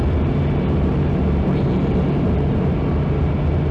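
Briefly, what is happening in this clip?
City bus running, heard from inside the passenger cabin.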